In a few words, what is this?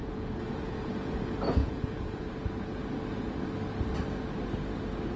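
train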